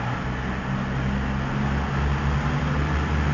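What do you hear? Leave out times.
CrossCountry Voyager diesel multiple unit pulling away, its underfloor diesel engines running loudly under load.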